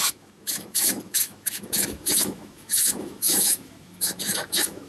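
Felt-tip marker drawing on flip-chart paper: one longer scratchy stroke, then about a dozen short quick strokes as small circles are drawn.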